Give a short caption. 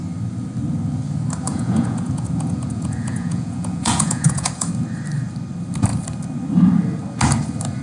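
Computer keyboard typing: irregular runs of key clicks with short pauses between them, over a low steady background hum.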